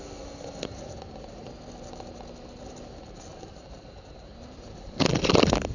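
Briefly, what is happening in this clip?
Yamaha Vino 125 scooter running at road speed, its engine faint under a steady rush of wind and road noise on the GoPro microphone, with light clicks.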